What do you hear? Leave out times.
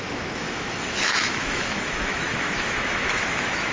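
Outdoor ambience.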